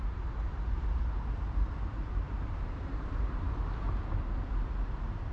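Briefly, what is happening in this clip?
Steady low rumble with an even hiss over it and no distinct events.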